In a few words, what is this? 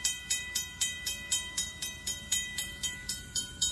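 crossing bell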